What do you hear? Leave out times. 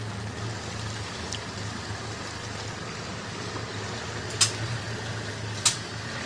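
Small boat's engine running steadily at low speed, with water rushing past the hull and a few sharp knocks.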